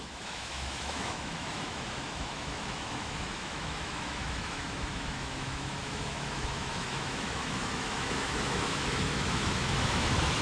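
Land Rover Freelander's engine labouring as it ploughs through deep muddy water, with splashing and churning tyres growing louder as it approaches. A car horn starts tooting near the end.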